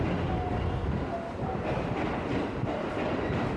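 Aoimori Railway electric train rolling past along the platform: a steady low rumble of the cars with irregular wheel knocks on the rails.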